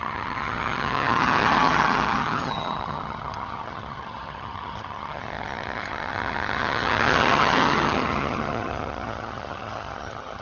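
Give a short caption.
A KTM 50 SX 50cc two-stroke engine revving.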